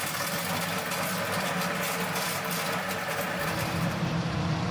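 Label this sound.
drone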